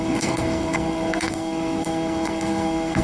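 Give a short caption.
Scattered light clicks and ticks as the small parts of a dismantled motorcycle regulator rectifier are handled and picked apart.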